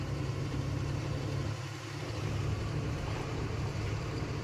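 Truck engine running steadily under way, with road noise, easing briefly about two seconds in.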